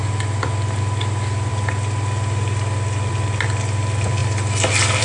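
Sliced onions frying in oil in a pan, with a few sharp taps of a wooden spatula over a steady low hum. About five seconds in, a louder sizzle sets in as ginger-garlic paste goes into the hot oil.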